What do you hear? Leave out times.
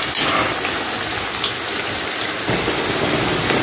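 Par-boiled potato sticks deep-frying in vegetable oil in a steel wok on their first fry: a steady sizzle of moisture bubbling out, with scattered sharp clicks and pops as a slotted metal spoon stirs them.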